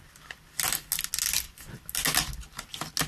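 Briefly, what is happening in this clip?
Plastic display bezel of a Lenovo ThinkPad X1 Carbon Gen 3 laptop being prised off.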